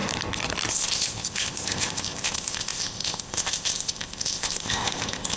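Thin clear plastic toy bag crinkling and crackling as fingers squeeze and pick at it, trying to tear it open; the sealed bag is hard to open.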